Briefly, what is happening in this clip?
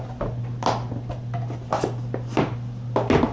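Handling of a clear plastic storage case and a small circuit-board adapter: a series of sharp plastic clicks and taps.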